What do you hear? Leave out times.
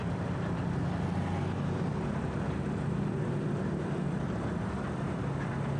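Heavy diesel tanker trucks running close by as they roll slowly past, over steady road traffic noise.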